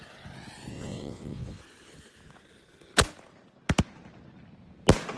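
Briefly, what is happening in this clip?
Winda G-Force 1.4G canister shell fired from a mortar tube.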